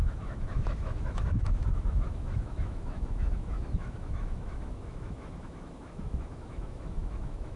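A spaniel panting quickly and evenly close by, fading toward the end, over a steady low rumble.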